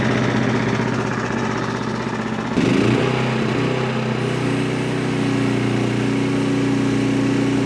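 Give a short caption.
Small gas engine of a Frontier OS23 portable band sawmill running steadily as the band blade cuts through a white oak log.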